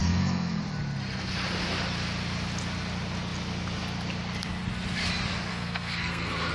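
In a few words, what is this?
engine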